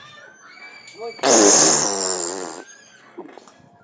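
A loud, rasping, buzzing noise with a wavering pitch, starting about one and a half seconds in and lasting about a second and a half before fading out.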